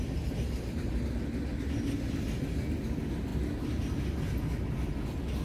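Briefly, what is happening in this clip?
Freight cars of a long mixed freight train rolling past close by. The steel wheels make a steady loud rumble on the rails, with irregular clicking and clanking as wheels pass over rail joints.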